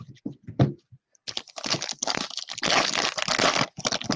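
A stack of Topps Finest chromium trading cards being flipped through by hand. A few separate clicks come in the first second, then about three seconds of dense, rapid clicking and rustling as the cards slide over one another.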